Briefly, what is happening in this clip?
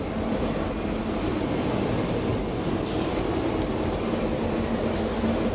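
A 1999 KONE inclined traction elevator cab travelling up its sloping shaft, heard from inside the cab.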